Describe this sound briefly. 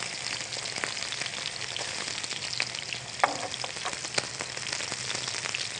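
Pieces of fish frying in oil in a non-stick pan: a steady sizzle with small crackles as they are turned over with tongs.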